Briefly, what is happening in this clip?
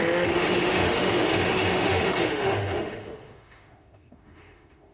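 Electric countertop blender blending a green mint-and-lemon drink.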